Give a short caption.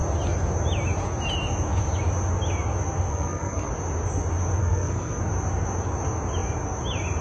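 Outdoor ambience: a steady rushing background with a low hum and a thin high steady tone.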